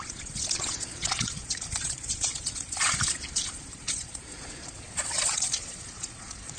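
Muddy water sloshing and splashing in a shallow puddle as a hand gropes through it for fish. The splashes come in irregular bursts, the biggest about three seconds in and again about five and a half seconds in.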